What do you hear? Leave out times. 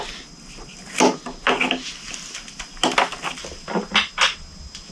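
Scattered light clicks and rustles of gloved hands handling wiring plugs and plastic fairing parts behind a motorcycle's front fairing.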